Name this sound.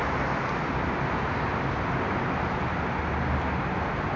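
background noise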